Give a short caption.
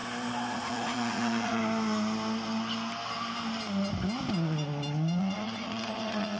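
Rally car drifting in continuous circles, its engine held at high revs the whole time with its pitch dipping briefly a few times, over the steady squeal and hiss of spinning tyres.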